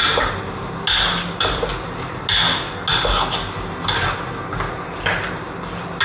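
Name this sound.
wok stirring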